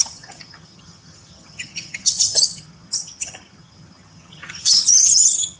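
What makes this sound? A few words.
monkey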